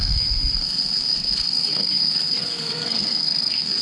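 Insects droning in one steady, unbroken high-pitched tone, with a few low thumps on the microphone in the first second.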